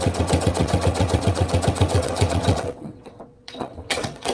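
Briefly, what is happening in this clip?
Electric domestic sewing machine stitching at a fast, even rate through several layers of mask fabric to sew a dart.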